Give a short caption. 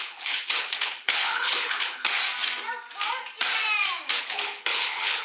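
Hand-cranked X-Shot gatling-style toy dart blaster being cranked, with rapid plastic clicking and ratcheting in quick runs.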